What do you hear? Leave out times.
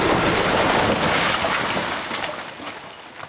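Upper wall of a concrete apartment block collapsing under a demolition excavator.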